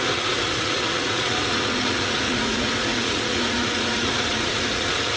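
Ninja blender running steadily, blending frozen strawberries and blueberries into a smoothie. A second, lower hum joins the motor noise about one and a half seconds in.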